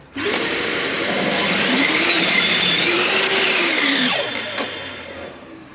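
Electric power saw cutting through a teak board: the motor starts abruptly about half a second in, its pitch dips and recovers under the load of the cut, then it winds down and stops a couple of seconds before the end.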